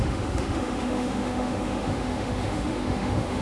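A steady motor-like hum with several held tones over a low rumble, starting abruptly.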